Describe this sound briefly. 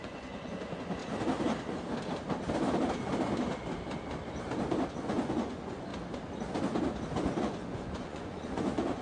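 Long Island Rail Road electric multiple-unit train passing through the station, its wheels clattering in a loose rhythm over the rail joints.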